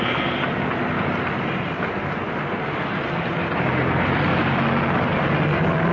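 Street traffic: motor vehicle engines running over a steady hiss of road noise, with a low engine hum growing louder about halfway through.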